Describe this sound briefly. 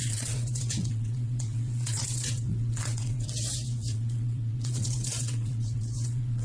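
Sheet of nail transfer foil crinkling and rustling as it is rubbed down and lifted on a rock, in short scattered scrapes over a steady low hum.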